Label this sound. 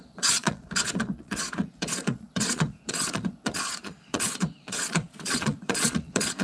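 ratchet wrench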